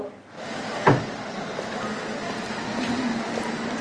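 A single dull thump about a second in, then steady background noise of scene ambience.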